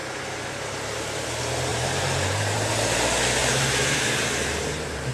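Engine noise of a passing vehicle, swelling to a peak about three and a half seconds in and then fading.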